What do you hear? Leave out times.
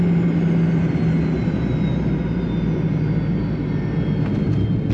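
Fokker 100 cabin noise during landing, next to its rear-mounted Rolls-Royce Tay turbofan. The engine whine falls in pitch as thrust comes back.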